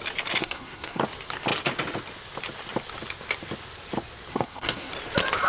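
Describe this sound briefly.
Snails in their shells sizzling and crackling on a charcoal grill, with many quick pops.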